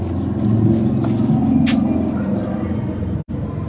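Low, steady rumble of a motor vehicle engine, louder in the first two seconds or so. The sound cuts out for an instant about three and a half seconds in.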